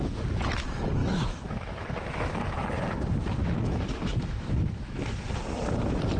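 Wind buffeting a camera microphone as a mountain bike rolls fast down a rocky gravel trail, with the tyres crunching over stones and the bike rattling and clicking over the bumps; one sharper knock about half a second in.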